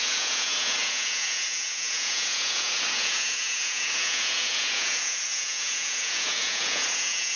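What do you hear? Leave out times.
Steam locomotive hissing loudly as it lets off steam.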